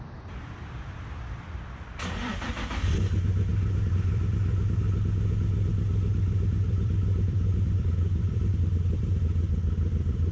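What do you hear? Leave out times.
Twin-turbo Nissan 350Z's 3.5-litre V6 cold-starting, heard close at the exhaust tips.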